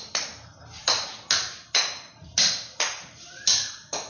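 A pink toy racket hitting a ball again and again in a short rally: sharp hits about two a second, slightly uneven, each with a short echo off the walls of a small room.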